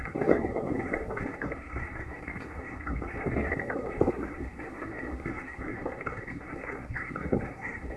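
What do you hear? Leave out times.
Chopped onions sizzling faintly in hot oil in a large steel pot, stirred with a steel ladle, with a few light knocks of the ladle against the pot.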